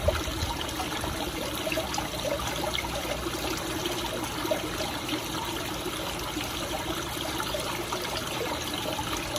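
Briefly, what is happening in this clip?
Steady trickling and splashing of water running into a goldfish pond, with a few soft low bumps now and then.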